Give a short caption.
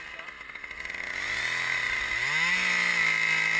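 Chainsaw revved in repeated bursts, each rising to full speed and falling back to idle, as it cuts into a tree trunk.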